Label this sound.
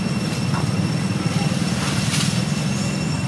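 ambient rumble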